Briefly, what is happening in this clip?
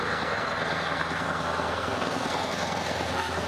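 Scania truck diesel engines with open exhaust pipes, running loud and deep as the trucks drive past and pull away.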